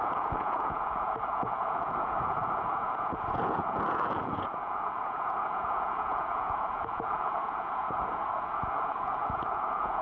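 Steady, muffled noise of a camera recording underwater, with scattered short clicks and a brief louder rush of water about four seconds in.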